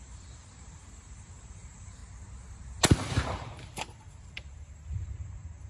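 A single shot from a Marlin 1894 lever-action rifle in .45 Colt about two and a half seconds in, with a short echo after it. About a second later come two fainter sharp knocks.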